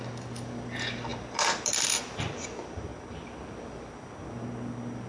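Small plastic toy traffic signs knocking and being set down on a wooden tabletop: a short cluster of clicks and clatters about one and a half seconds in. Otherwise near silence.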